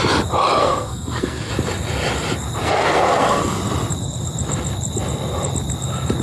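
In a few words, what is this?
footsteps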